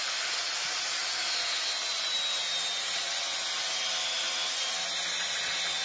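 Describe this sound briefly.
Angle grinder with a cutting disc running under load, cutting through the copper windings of a large electric motor's stator. It makes a steady, loud, harsh cutting noise with a high tone that sags slightly in pitch.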